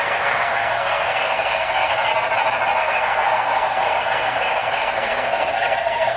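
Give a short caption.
HO scale model freight cars rolling along the track: a steady clatter of small metal wheels on model rails.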